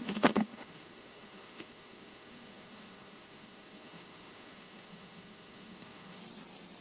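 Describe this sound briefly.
Steady high-pitched insect chorus.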